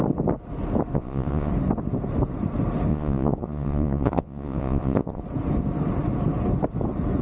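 Wind buffeting a bike-mounted camera's microphone while cycling at speed into a headwind: a loud, gusty rushing noise with a few brief dips.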